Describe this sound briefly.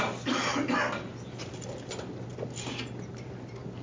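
Handling noise as a French horn is picked up and settled while the player sits on a folding chair.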